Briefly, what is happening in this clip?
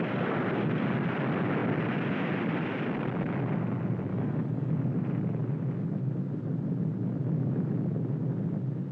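A loud, rough rumbling roar on an old film soundtrack.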